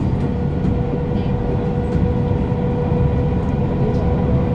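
Kawasaki Heavy Industries C151 metro car running at steady speed, heard from inside: continuous rumble of the wheels on the track, with a steady whine from the car's GTO-VVVF traction motors.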